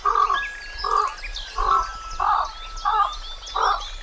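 An animal giving short calls over and over in an even rhythm, about one and a half a second, with birds chirping and whistling higher above them.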